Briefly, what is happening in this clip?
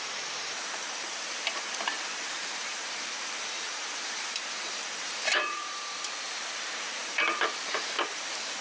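Steady rush of water.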